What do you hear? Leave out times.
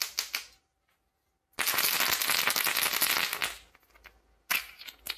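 Plastic surprise egg with small toys inside being handled.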